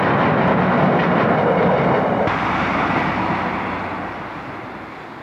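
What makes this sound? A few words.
train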